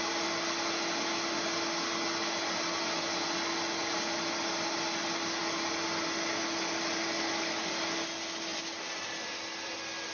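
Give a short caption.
Power sanding a honey locust bowl on a wood lathe: a cordless drill spins a soft-backed 80-grit sanding disc against the turning wood, a steady machine whir with a sanding hiss.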